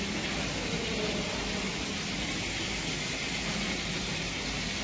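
Steady hiss of background room noise with a faint low hum underneath; no distinct event stands out.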